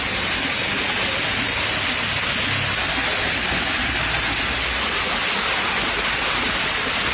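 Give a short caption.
Steady rush of falling water, an even hiss with no breaks.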